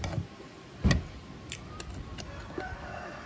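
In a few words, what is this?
engine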